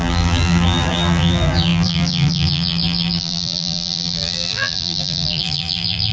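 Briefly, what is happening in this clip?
White cockatoos calling.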